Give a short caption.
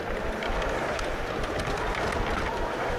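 Rod hockey game in play: the metal rods rattling in the table as they are pushed, pulled and twisted, with sharp clacks of the puck against the plastic players and boards.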